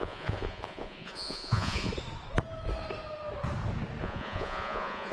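Indoor gym sounds during a volleyball game: shoes squeaking on the court floor and balls thudding on the floor, with one sharp smack of a volleyball about two and a half seconds in.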